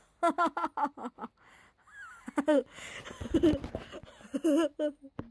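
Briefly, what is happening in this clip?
A boy laughing hard.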